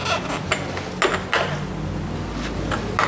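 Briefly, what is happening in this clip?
Socket wrench turning the valve cover nuts down on a Toyota 3S-FE engine: scattered metallic clicks and clinks at irregular intervals.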